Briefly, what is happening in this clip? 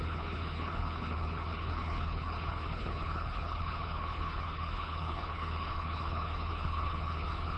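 Cabin noise of a Cessna 150 in cruise: the four-cylinder Continental O-200 engine and propeller droning steadily, with a thin steady whine above the drone.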